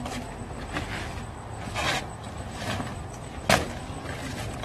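A single sharp knock about three and a half seconds in, after a brief rustling scrape about two seconds in.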